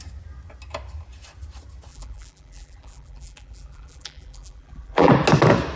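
Light clicks and rubbing of hands and a small hand tool working at hoses and fittings on an engine's intake manifold. Near the end, a short burst of several loud knocks as the parts are pulled and shifted.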